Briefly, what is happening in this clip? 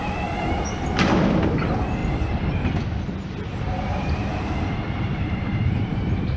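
Onboard sound of a racing go-kart at speed on an indoor concrete track: a steady mechanical rumble, with tyres squealing through the corners.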